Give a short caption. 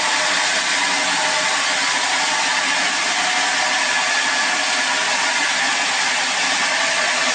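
Band sawmill running and sawing through a hardwood acacia log: a steady saw noise.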